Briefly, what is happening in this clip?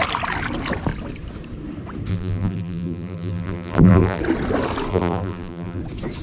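A small metal jon boat being paddled: paddle strokes swishing through the water, with several sharp knocks of the paddle against the hull.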